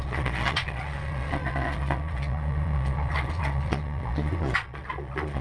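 BMW M3 race car's engine idling, heard from inside the stripped-out cabin, under a string of knocks, clicks and rattles from the driver change in the seat. The engine hum dips a little about four and a half seconds in.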